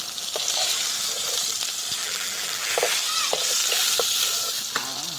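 Fried fish pieces sizzling in hot oil in an aluminium karai, with a metal spatula clicking against the pan several times as the fish is lifted out.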